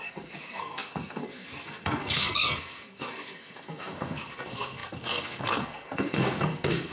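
A small dog playing excitedly, with many short scuffs and taps from its movements on rug and floor. About two seconds in come two loud, high-pitched squeaks in quick succession.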